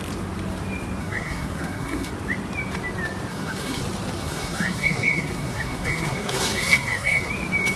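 Whistling: a run of short, high whistled notes, many opening with a quick upward slide, with a short break partway through, over a faint steady hum.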